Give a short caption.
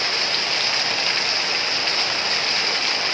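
Steady rain falling, an even hiss with a bright, high edge.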